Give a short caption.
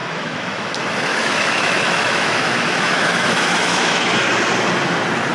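A motor vehicle passing on a city street.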